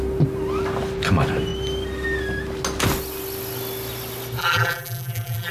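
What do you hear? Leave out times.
A front door being handled and shut: a series of sharp clicks and thunks over a steady hum.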